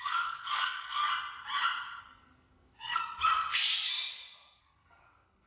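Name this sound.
monkey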